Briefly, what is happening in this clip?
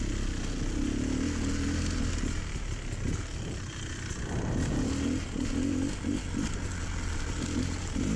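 Off-road motorcycle engine running under constantly changing throttle on a rough dirt trail, its pitch rising and falling as it revs up and backs off.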